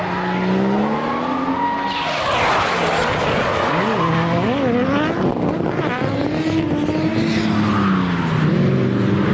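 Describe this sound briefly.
Drift cars, among them a Toyota GT86 with a 2JZ engine, sliding through a corner: engines revving up and down over and over against the screech of tyres.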